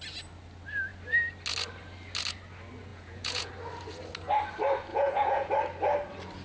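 A dog barking in a quick series of short barks, about three a second, starting about four and a half seconds in, over a steady low hum.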